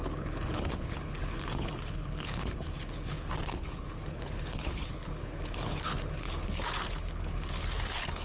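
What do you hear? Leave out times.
Delivery truck's engine running with a steady low hum.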